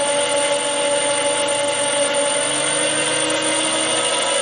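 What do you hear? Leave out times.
Metal lathe running under power feed, turning an aluminium bar.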